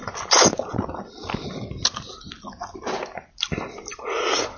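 Close-up chewing of a mouthful of rice eaten by hand with pig feet: wet, irregular mouth sounds with a few sharp clicks, the loudest about half a second in.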